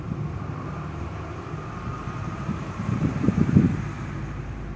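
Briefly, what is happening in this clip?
A motor vehicle's engine running as it passes.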